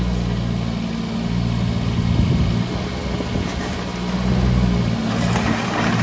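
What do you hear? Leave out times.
Volvo mini excavator's diesel engine running steadily, its note shifting a little as the arm works. Its bucket hooks under and lifts a steel C-channel drain grate.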